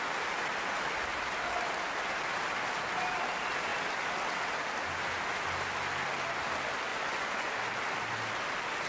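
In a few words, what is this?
audience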